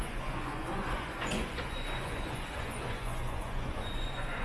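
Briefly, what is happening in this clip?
Steady low rumble of subway station machinery.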